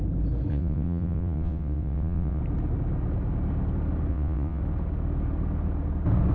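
Engine of a Rutan-designed canard light aircraft heard from inside the cockpit while it taxis: a steady low drone. The drone gets clearly louder near the end.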